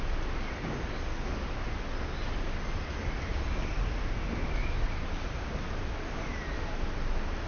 Maribor, Mariborski Otok - upper floor, terrace, raindrops, umbrella